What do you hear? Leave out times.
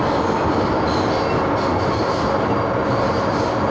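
Cabin sound of a Hong Kong MTR M-Train metro car running between stations: a steady loud rumble of wheels on rail and running gear.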